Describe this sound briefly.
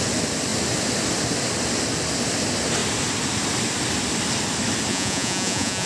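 Water pouring over a low stone overflow weir of a lake, a steady loud rushing.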